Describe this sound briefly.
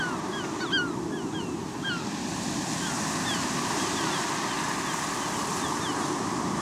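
Sea waves breaking and washing up a pebble beach.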